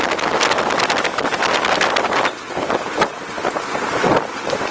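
Wind buffeting the microphone over the engine and road noise of a moving mototaxi, a motorcycle rickshaw. The rush is steady at first, eases about halfway through, and a loud thump comes near the end.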